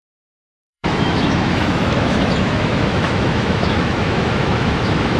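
Steady rushing roar of a large waterfall, cutting in abruptly about a second in after dead silence.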